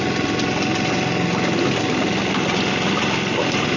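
A small engine running steadily at idle, with a few faint sharp ticks over it.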